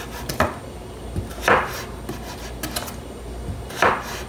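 Kitchen knife cutting a peeled raw potato into fry strips on a wooden cutting board: a few separate knocks of the blade meeting the board, about a second apart, two of them louder.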